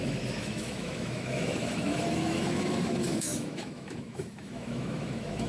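Mitsubishi Fighter truck's diesel engine heard from inside the cab as the truck pulls away, the engine note rising and then falling again about two to three seconds in. A short sharp hiss comes about three and a half seconds in.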